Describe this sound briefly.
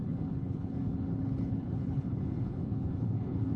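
A Boeing 747-400's General Electric turbofan engines spooling up for takeoff, heard from inside the cabin.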